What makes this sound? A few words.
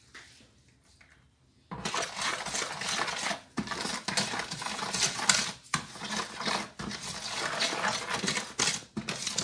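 utensil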